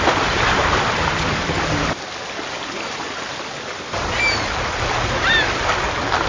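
Lakeshore ambience: a steady low rumble and hiss that drops away for about two seconds starting about two seconds in. In the second half come a few faint, short bird calls.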